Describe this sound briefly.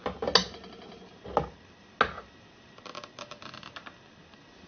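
Small screws being undone from the metal top panel of a Radiac Survey Meter No 2 with a screwdriver: scattered clicks, scrapes and light metallic clinks from the driver and the metal parts being handled.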